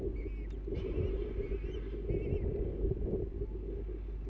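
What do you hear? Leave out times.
Many short, high bird chirps.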